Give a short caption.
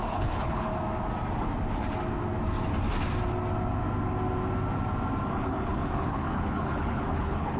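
Mercedes-Benz O530 Citaro city bus with a ZF Ecomat automatic gearbox, driving along. The engine drones steadily and its pitch rises and falls as the bus changes speed and gear.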